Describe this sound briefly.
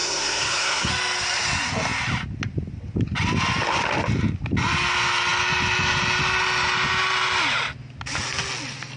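Electric motors of a Huina toy remote-control excavator whining in repeated short runs, each starting and stopping with a brief glide in pitch as the arm and bucket move.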